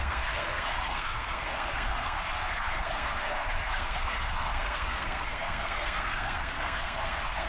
Wladyslawowo, Chlapowski alley
a creak flowing in a tunnel in Chlapowski alley